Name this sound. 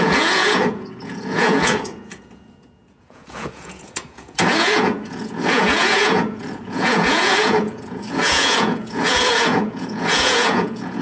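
tractor engine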